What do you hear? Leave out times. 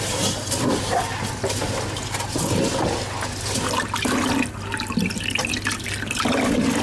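Water from a tap running and splashing into a pot as rice is rinsed and stirred by hand.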